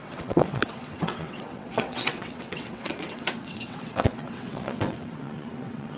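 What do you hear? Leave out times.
Irregular sharp knocks and clicks over a low steady hum, like a phone being handled and carried about.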